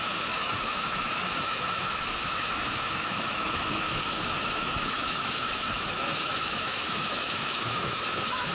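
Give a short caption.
Water rushing steadily down a water slide's flume, a loud continuous hiss.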